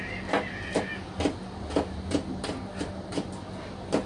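Kitchen knife chopping garlic cloves on a plastic cutting board: a string of sharp, uneven taps, about two a second, some louder than others.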